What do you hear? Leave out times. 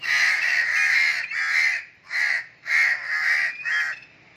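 Several crows cawing again and again, one call after another in quick succession, with a couple of short pauses.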